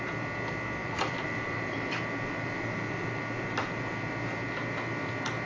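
Steady hum with a few faint, short metallic clicks spread through it, from a spanner working the knob's tightening nut loose.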